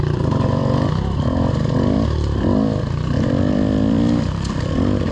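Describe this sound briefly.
Off-road racing engine revving up and down over and over as it is ridden hard along a trail.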